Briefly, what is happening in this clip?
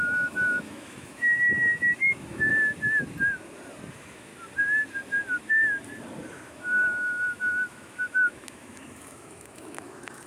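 A person whistling a slow tune in short phrases of held and stepping notes, with rustling and low thumps underneath.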